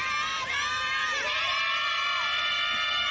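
A group of girls' voices shouting a team cheer. Short calls come first, then one long held call that the voices drop together near the end.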